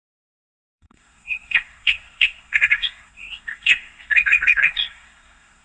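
A bird chirping: a string of short, sharp chirps beginning about a second in, ending in a quick run of about five notes, then stopping.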